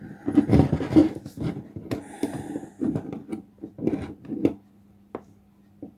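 Irregular plastic clicks and scrapes from a mechanical speedometer's housing and odometer mechanism being handled and worked with pliers, with one sharp click near the end. The odometer is being opened up to realign its number wheels, which have slipped.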